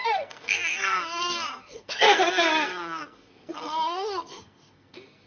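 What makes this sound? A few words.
baby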